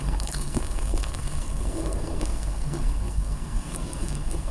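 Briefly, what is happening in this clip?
Close-miked chewing of sakura chiffon cake with whipped cream.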